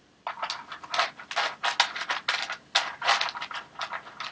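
Pretend eating noises for a raccoon hand puppet eating from a bowl: quick, irregular, quiet smacking and munching sounds, several a second, starting about half a second in.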